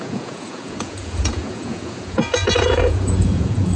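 A quick cluster of three or four sharp metallic clinks about halfway through, from a hand-held garden cultivator being handled at a wooden raised bed, over a low rumble.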